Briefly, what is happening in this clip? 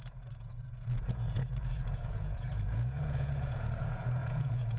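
Arctic Cat Wildcat Sport side-by-side's 700cc twin-cylinder engine running under way, the engine note rising and falling with the throttle over rough trail.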